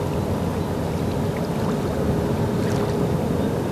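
Small waves lapping on a sandy riverbank, a steady low wash with a faint steady hum underneath that stops about three seconds in.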